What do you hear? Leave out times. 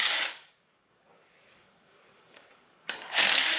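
Hand ratchet wrench working on the bolts of an LS engine's timing plate.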